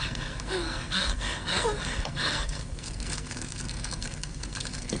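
A few faint gasps and breaths, then a straw-and-twig cooking fire crackling with many quick small snaps from about three seconds in.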